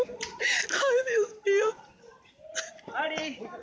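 A woman whimpering in fright, short broken cries with a sharp breath about a second in and a brief lull midway.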